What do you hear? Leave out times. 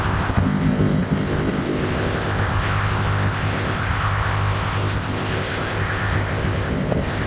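ULPower UL520iS flat-four engine of a Pelegrin Tarragon ultralight running steadily at takeoff power through the takeoff roll and climb, under heavy wind rush on the microphone from a tail-mounted camera.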